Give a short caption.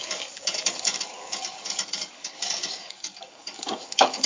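Hand-work clatter: tools and small items knocked and handled on a boiler's metal top, with a few sharp knocks.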